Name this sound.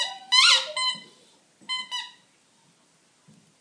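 squeaky toy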